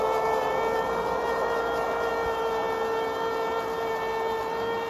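Steady, high-pitched whine of a hovering camera drone's propellers, holding nearly one pitch throughout.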